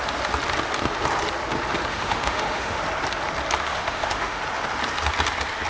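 Model train of double-deck M6 passenger coaches rolling past on layout track: a steady rattling run of many small wheel clicks over a low motor hum.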